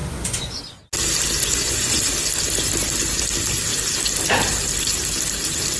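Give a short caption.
A wood-stove fire burning, with a few sharp crackles. After a cut, olive oil sizzling steadily in a cast-iron skillet of shiitake and leek ahijo.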